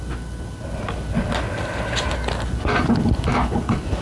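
Light taps, clicks and rustles of tarot cards being handled and set down on the table, sparse at first and busier near the end.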